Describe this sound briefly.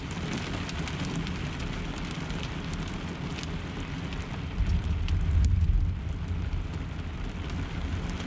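Heavy rain and small hail drumming on a pickup truck's camper shell, heard from inside as a dense, steady patter of small impacts.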